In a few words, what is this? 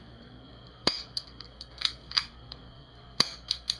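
airsoft pistol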